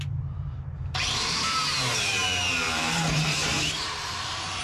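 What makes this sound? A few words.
cutoff tool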